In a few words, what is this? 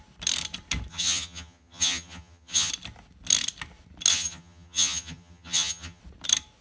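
socket ratchet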